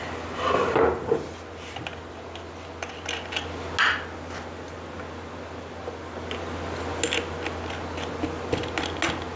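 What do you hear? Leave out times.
Metal clinks and knocks from a router being handled during a bit change: the collet wrench, collet adapter and router base set down and bumped on a wooden router table, with a few louder knocks scattered through, over a steady low hum.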